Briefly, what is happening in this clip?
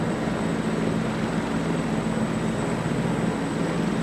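Bell 412EPI twin-turbine helicopter running on the ground with its rotor turning: a steady turbine and rotor drone with a constant high-pitched whine.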